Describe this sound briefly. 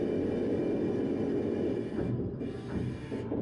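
Wind buffeting the microphone on a ferry's open bow deck, over the steady rumble of the ship under way. It comes in several gusts that start and stop abruptly.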